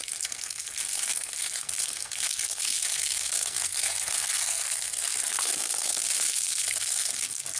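Plastic shrink-wrap being peeled and crumpled off a plastic Blu-ray case: dense, continuous crinkling and crackling, loudest about five and a half to six and a half seconds in.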